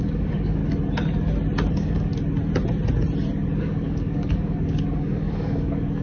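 A steady low hum with a few faint, scattered clicks from computer keys as text is typed.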